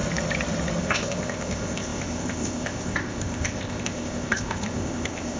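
Pork belly pieces frying in hot oil in a pan: a steady sizzle with scattered pops and crackles.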